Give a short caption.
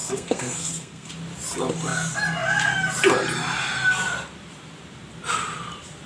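High-pressure hand pump charging a PCP air rifle.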